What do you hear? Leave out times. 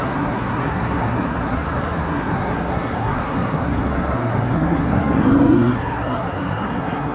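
Steady road traffic noise, a low rumble of passing vehicles.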